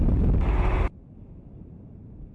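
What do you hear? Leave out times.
A road vehicle running, with wind buffeting the microphone, in loud sections that change abruptly.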